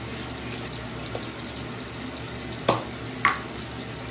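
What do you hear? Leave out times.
Bathroom sink faucet running steadily.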